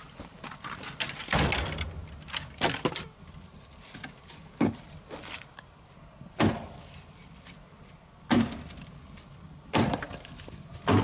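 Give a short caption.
An axe chopping and splitting firewood on a wooden chopping block.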